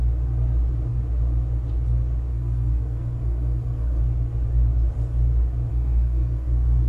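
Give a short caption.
Steady low background hum.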